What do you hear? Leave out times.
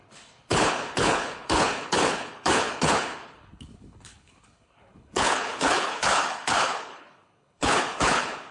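Rapid pistol fire from a CZ 75 SP-01 Shadow: quick strings of shots, mostly in fast pairs, each string of about four to nine shots.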